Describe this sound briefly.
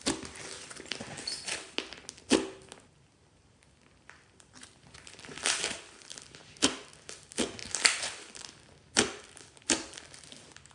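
Hands kneading and squeezing fluffy slime studded with foam beads: irregular sticky, crackly squishes in quick runs.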